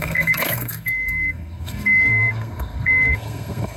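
Car keys jangling and the ignition switch clicking as the key of a 2004 Honda Accord is turned to accessory. The dashboard warning chime beeps with it: a quick run of short beeps near the start, then three longer beeps about a second apart.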